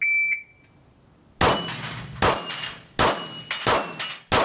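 Shot timer beeps once to start the run, then a Glock pistol fires five shots about 0.7 s apart, each followed by the ring of a steel plate being struck on a six-plate rack.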